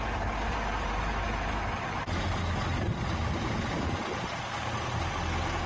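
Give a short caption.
Scania R450 truck's 13-litre straight-six diesel engine running steadily.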